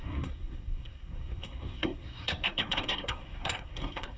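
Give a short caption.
Low rumble of wind and sea noise on an open boat.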